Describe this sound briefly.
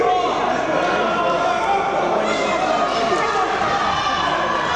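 Many indistinct voices of a seated audience chattering in a large hall.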